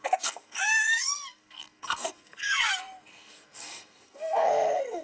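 Baby fussing while being spoon-fed: about six short, high-pitched squeals and whiny cries that slide up and down in pitch, with a rougher, grizzly cry about three quarters of the way through.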